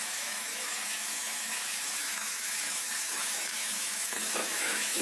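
Marinated chicken pieces sizzling steadily in butter in a pan over a high flame, with a few scrapes of a metal spatula stirring them near the end.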